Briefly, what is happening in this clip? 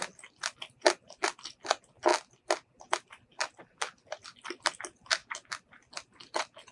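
Close-miked crunchy chewing of crisp raw green vegetables: quick crunches one after another.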